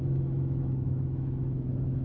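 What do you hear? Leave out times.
Truck engine running steadily, a constant low hum heard from inside the cab.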